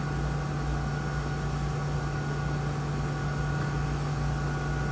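Steady electrical hum with a few fixed tones over an even hiss, unchanging throughout.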